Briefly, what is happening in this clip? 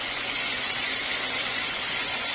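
Homemade band sawmill ripping through an old teak beam: the band blade cutting steadily through the wood over the running machine, an even, unbroken sawing noise.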